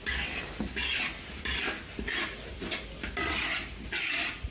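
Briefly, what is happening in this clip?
Tripe fry being stirred in a pan, each stroke of the utensil scraping across the pan.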